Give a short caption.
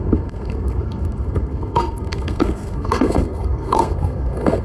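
Dry lumps of chalk bitten and chewed close to the microphone: sharp cracking snaps as pieces break off.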